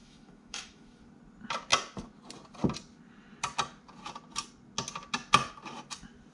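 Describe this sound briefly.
Light metallic clicks and knocks from a metal hard-drive tray and an external drive enclosure being handled and fitted together, in an irregular run of small taps.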